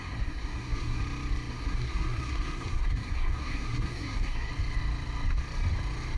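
Suzuki GS 150 motorcycle's single-cylinder engine pulling under load up a steep, rocky dirt climb, with irregular low thumps throughout.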